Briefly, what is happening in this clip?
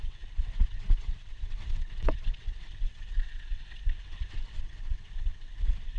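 Scott Scale 960 hardtail mountain bike rolling over a bumpy dirt trail, picked up by a chest-mounted action camera: irregular low thumps and rattles as the bike rides over bumps, over a steady hiss of tyres on dirt.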